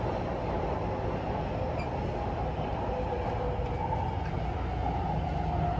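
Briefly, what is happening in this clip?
Taipei Metro C341 subway train running through a tunnel, heard inside the passenger car: a steady rumble of wheels and running gear.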